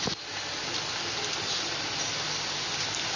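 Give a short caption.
Hot oil in a steel kadai sizzling steadily as handfuls of onion bhaji batter are dropped in to deep-fry.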